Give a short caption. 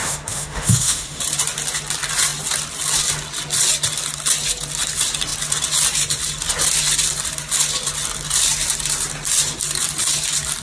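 A sheet of gold transfer foil crinkling and rustling as hands press and rub it onto dried transfer glue on velvet fabric and peel it back, in many small crackles. A steady low hum runs underneath.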